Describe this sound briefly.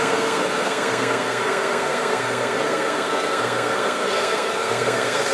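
Spindle of a Millport Rhino I CNC vertical mill running during a program.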